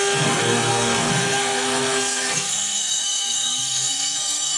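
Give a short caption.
CNC router spindle running with a small end mill cutting a profile through a plywood sheet, a steady machine whine made of several high tones.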